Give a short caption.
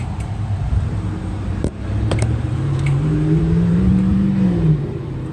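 A car engine accelerating on the street.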